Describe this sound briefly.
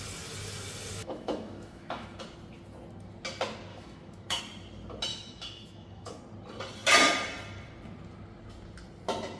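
Food sizzling in a hot pan, with a few sharp knocks of a utensil.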